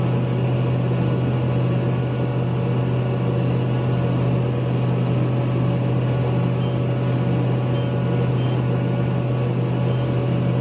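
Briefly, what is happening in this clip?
Spindle of a 2007 Hyundai Kia VX-400 CNC vertical machining center running at high speed, in the range of 10,000 to 12,000 rpm, with a steady hum and whine.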